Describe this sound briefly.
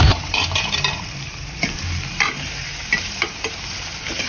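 A steel spatula stirring prawn and tomato masala in an aluminium pressure-cooker pot.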